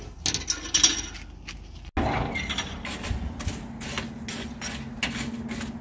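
Scattered light metallic clicks and clinks as food is handled at an open Oklahoma Joe barrel smoker. About one and a half seconds in, the sound cuts abruptly and a faint low steady hum comes in.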